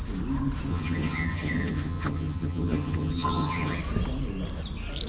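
A steady, high-pitched insect chorus runs throughout, with scattered bird chirps over it, among them a short call about three seconds in. A low rumble lies underneath.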